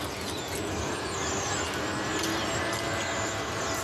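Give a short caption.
Steady vehicle noise heard from inside a car, slowly growing a little louder.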